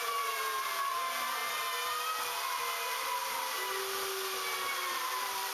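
A congregation's Purim noise to blot out Haman's name: a dense, steady din of many groggers (ratchet noisemakers) whirring, with wavering, gliding tones of voices and whistles over it.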